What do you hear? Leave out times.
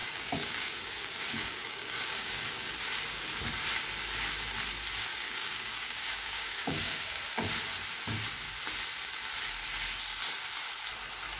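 Minced meat and chopped onions sizzling steadily in a non-stick frying pan as they are stirred with a wooden spatula, which knocks against the pan now and then.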